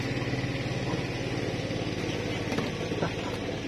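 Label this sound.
boat engine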